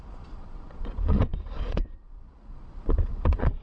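Sharp knocks and thumps from a climber working in the crown of a Mexican fan palm. A quick cluster comes about a second in, then a single sharp click at two seconds, and another cluster of hits around three and a half seconds.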